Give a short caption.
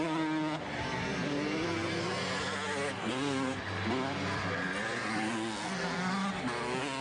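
Motocross bikes racing on a dirt track, their engines revving up and falling back again and again as the riders work the throttle.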